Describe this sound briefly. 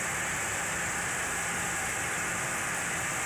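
A John Deere tractor pulling a Double L potato harvester through the field, running steadily: engine noise mixed with the clatter of the harvester working through the soil.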